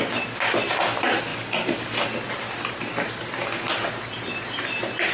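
Soft, scattered clicks and rustles of hands peeling a paper warning tag off the plastic front panel of a generator that is not running.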